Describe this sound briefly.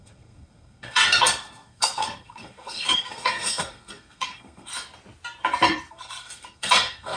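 Scattered clicks, knocks and light metallic clinks from a steel sprocket, wheel and scooter frame being handled and fitted together.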